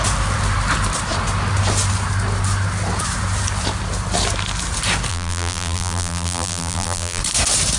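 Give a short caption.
A Great Dane scuffling and nosing through dry fallen leaves and pushing a hard plastic ball: scattered small crunches and rustles over a steady low background rumble.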